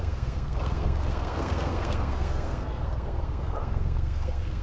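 Open-water ambience on a small boat: water washing against the hull and wind noise, over a steady low rumble.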